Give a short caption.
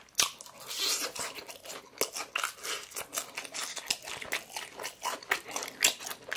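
Close-miked crunching and chewing of crispy fried chicken, the batter giving many sharp, crisp crunches in quick, irregular succession.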